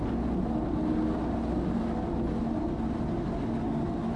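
Jet ski engine running steadily under way, a continuous drone with no change in pitch.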